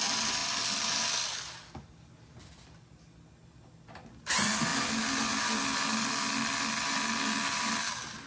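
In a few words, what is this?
electric screwdriver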